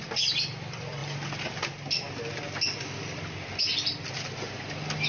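Small caged birds fluttering and giving short, high chirps about once a second, over a steady low hum.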